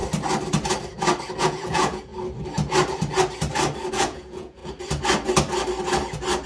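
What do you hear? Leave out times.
Jeweler's saw with a fine blade cutting sheet metal.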